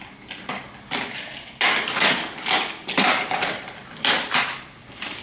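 Plastic scrub-brush rollers being handled and pushed into the brush housing of a Hoover FloorMate Deluxe hard-floor cleaner: a string of about eight sharp, irregular plastic clicks and knocks, starting about two seconds in, as the brushes snap into place.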